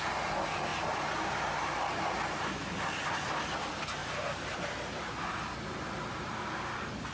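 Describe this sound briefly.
High-pressure washer jet spraying against the muddy underside of a truck, a steady hiss and spatter of water on the axle and differential.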